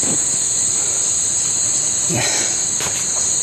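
Forest insects keep up a steady, unbroken high-pitched buzz, with a few faint soft rustles or steps now and then.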